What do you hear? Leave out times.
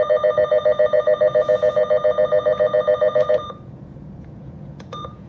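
Short key beeps from an MD319 weather alert radio as its buttons are pressed.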